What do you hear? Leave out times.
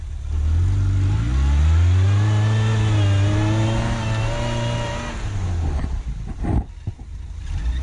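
Suzuki SJ410 4x4 engine revving up and dropping back again and again, about five swells in pitch.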